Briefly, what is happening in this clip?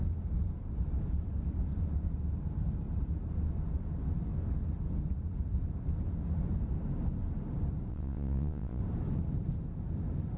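Airbus A380 cabin noise during the takeoff roll: the Rolls-Royce Trent 900 engines running at takeoff thrust with the rumble of the wheels on the runway, a steady loud low roar heard from inside the cabin over the wing.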